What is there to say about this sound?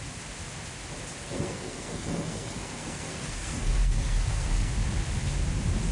Rain Ambience Loopable With Thunder 3 Variation
ambiance, ambient, atmosphere, calm, rain, soft, softrain